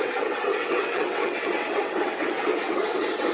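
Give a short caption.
Long string of O-gauge coal hopper cars rolling on three-rail model train track.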